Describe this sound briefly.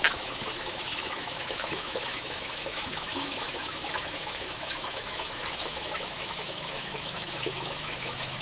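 Shallow rocky stream trickling steadily over and between stones, a faint continuous wash of running water.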